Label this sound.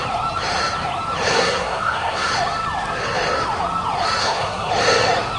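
siren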